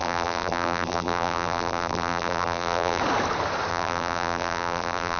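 River current running past a kayak: a steady wash of moving water, with a few faint clicks.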